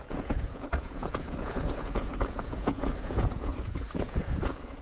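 E-mountain bike rolling over a loose, rough trail: tyres crunching on gravel and the bike rattling and knocking over bumps, with a continuous low rumble.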